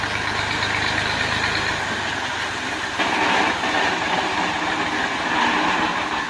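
Massey Ferguson 385 tractor's diesel engine running while the hitched trailer is tipped up to dump chaff, with a rhythmic ticking clatter at first. The low hum drops away about one and a half seconds in, and there are louder noisy stretches about halfway through and again near the end.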